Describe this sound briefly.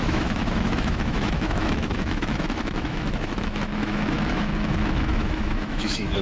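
Falcon 9 first stage's nine Merlin 1D rocket engines at liftoff and climb-out: a loud, steady rushing rumble.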